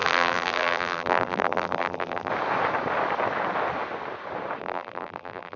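Boeing 747-8F freighter's four GE GEnx-2B turbofans at takeoff thrust as it lifts off and climbs away: loud jet noise with a rough crackle, slowly fading as the aircraft moves off.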